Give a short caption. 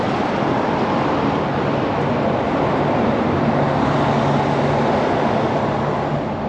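Steady roar of passing road traffic, swelling and fading as vehicles go by.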